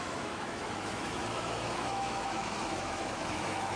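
Road traffic on a city street: a steady wash of car engine and tyre noise with a low hum.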